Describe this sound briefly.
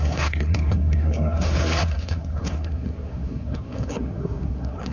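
A cat crunching and chewing dry kibble, an irregular string of sharp crunches.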